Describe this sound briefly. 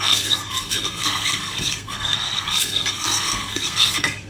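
Metal spoon stirring and scraping around a small stainless steel saucepan in repeated strokes, with a faint metallic ring. This is a lemon juice, sugar and gelatin mixture being stirred so that the gelatin sheets dissolve.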